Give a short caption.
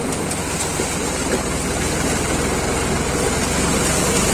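Farm tractor engine running steadily as the tractor drives along a muddy dirt track.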